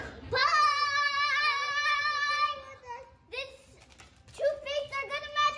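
A young boy's voice singing or chanting long held notes without words, wavering slightly in pitch, in two loud phrases with a short break about halfway through.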